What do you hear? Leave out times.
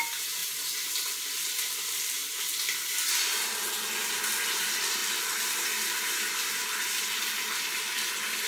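Chicken and sauce sizzling in the hot, oiled inner pot of an Instant Pot.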